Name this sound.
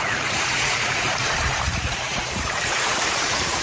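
waves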